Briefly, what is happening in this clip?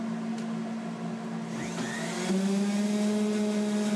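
A steady machine hum.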